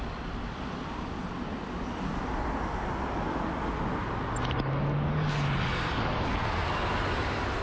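Road traffic heard from a moving bicycle: a steady rush of passing cars and riding noise, with one vehicle's engine hum swelling and fading as it passes close a little past halfway.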